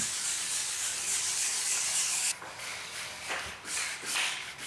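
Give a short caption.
Wooden burnishing tool rubbed back and forth along the edge of a leather sheath, a faint, high rubbing hiss.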